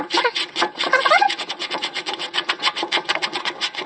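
Sink basket strainer locknut being unscrewed by hand along its threads: a fast, even run of scraping ticks as the freshly loosened nut turns.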